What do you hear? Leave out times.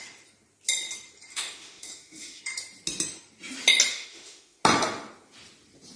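A metal fork scraping and knocking on a ceramic plate and against the rim of a blender jug: a string of short clinks and scrapes.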